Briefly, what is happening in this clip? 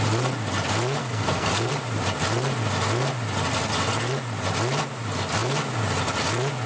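Chevy 4x4 mud race truck's engine running while warming up, its note swelling and dipping in a steady, even rhythm.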